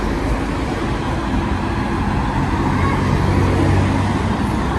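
Road traffic: a motor vehicle's engine hum swells about two seconds in and eases off near the end, over a steady street noise bed.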